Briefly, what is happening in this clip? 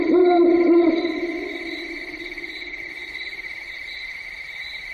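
Owl hooting.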